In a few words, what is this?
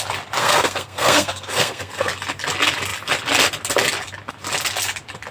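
packaging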